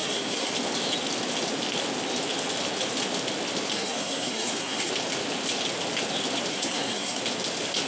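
Heavy rain falling steadily: a dense, even hiss of rain on the ground, with individual drops ticking through it. A brief louder sound stands out near the end.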